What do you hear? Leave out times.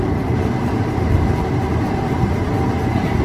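Steady machine-like hum and hiss with two faint, unchanging high tones.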